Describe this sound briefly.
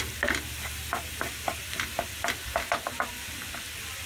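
Chopped garlic sizzling in butter in a nonstick frying pan on low heat as it cooks toward golden brown, stirred with a wooden spatula that taps and scrapes the pan in quick sharp clicks.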